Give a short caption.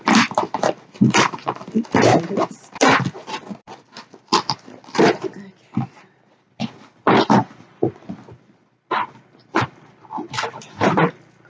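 A mailed parcel being torn open by hand: irregular ripping and crackling of the packaging in short strokes with pauses between.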